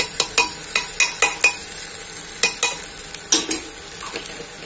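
Wooden spatula stirring basmati rice, potato pieces and spices as they roast in ghee in a steel pot. It knocks and scrapes against the pot in a quick run of clicks during the first two seconds, then a few more, over a steady faint sizzle.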